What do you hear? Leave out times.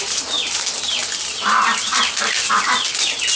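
Dried corn kernels clicking and pattering into a woven bamboo basket as cobs are shelled by hand, with a chicken calling a few times in the background.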